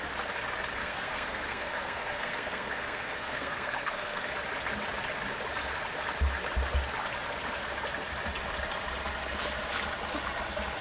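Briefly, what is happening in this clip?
Stream water running over rocks, a steady rush.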